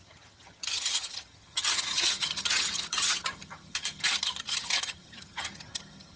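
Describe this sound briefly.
Sikad-sikad sea snail shells clattering and clinking against each other and a metal wok as they are stirred with a ladle.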